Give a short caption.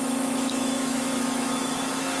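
Steady machine hum with several whining tones.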